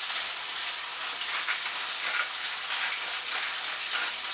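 Salmon frames sizzling in a frying pan over a gas flame: a steady hiss with scattered little crackles.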